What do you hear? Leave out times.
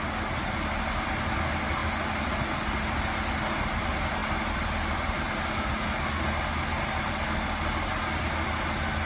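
Class 142 Pacer diesel multiple unit and its coupled Class 153 standing at the platform with their underfloor diesel engines idling steadily, an even low hum that does not change.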